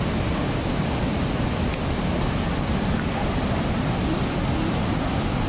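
Steady rush of falling water from the Jalagamparai waterfall, an even hiss that holds constant throughout.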